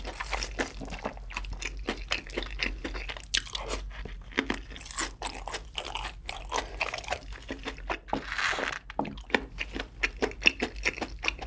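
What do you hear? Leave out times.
Close-miked crunching and chewing of crispy fried chicken, with wet mouth sounds.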